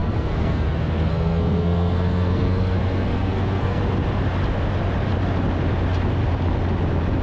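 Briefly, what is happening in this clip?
Kawasaki ZRX1100's inline-four engine running steadily at cruising speed, its pitch rising gently a few times as it picks up speed. Wind and road noise rush over the microphone throughout.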